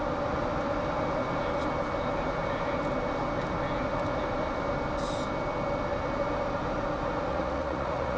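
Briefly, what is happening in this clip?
Steady drone of aircraft cockpit noise in flight.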